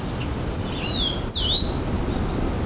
Soundscapes > Nature
Soundscape of the wetland El Yeco in Chile, Mirasol Beach. Recorded with: Tascam DR100 MK-II , Built in stereo microphones.